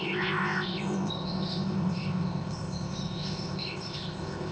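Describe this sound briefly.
Woodland birds singing: repeated high trills and chirps.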